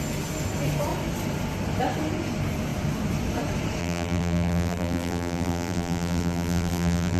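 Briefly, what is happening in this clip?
Busy street ambience.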